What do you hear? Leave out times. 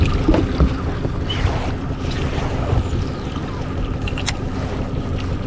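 A boat's motor hums steadily under wind buffeting the microphone.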